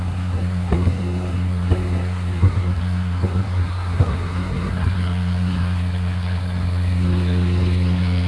(binaural) man operating a plate compactor, evening a patch of sand at a construction site. the drone fades and morphs as the operator moves behind a concrete manhole.
Poznan, Poland, 7 November